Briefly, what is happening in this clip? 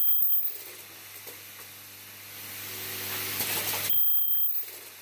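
Automatic plastic-parts assembly welding machine running in cycles.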